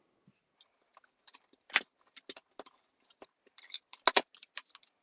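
Plastic tape-runner adhesive dispenser clicking and rattling in the hand as it is run over cardstock, mixed with light paper handling as the panel is pressed down; irregular small clicks, the sharpest about two seconds in and just after four seconds.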